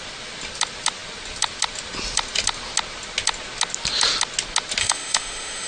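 Computer mouse clicking repeatedly: sharp, irregular clicks about two or three a second as a brush is dabbed in an image editor, over a faint steady hiss.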